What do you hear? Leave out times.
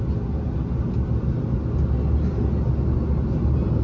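Steady low rumble in the cabin of a Boeing 737-700 taxiing after landing, its engines at idle.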